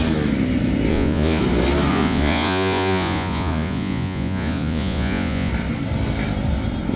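Several small motorcycles running close by as they ride off in a group, their engines revving and easing off. One rev rises and falls about two and a half seconds in, and another comes near the end.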